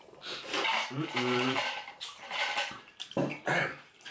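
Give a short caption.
Wooden spoons and forks clicking and scraping on a tray of rice and beef and broccoli, with eating sounds.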